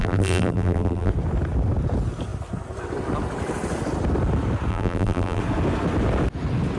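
Loud wind rumble buffeting the microphone of a moving vehicle, with road and engine noise beneath.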